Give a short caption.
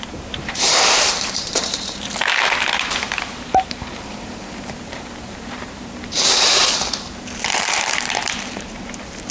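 LECA clay pebbles crunching and rattling in a small plastic pot as cuttings are pushed in and shifted among them, in several short bursts.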